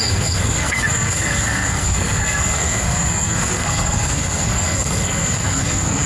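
Outdoor ambience dominated by a steady high-pitched insect drone, likely crickets or cicadas, over a low rumble. A faint bird-like chirp sounds about half a second in.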